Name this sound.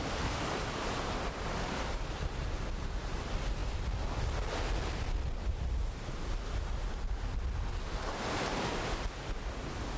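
ocean waves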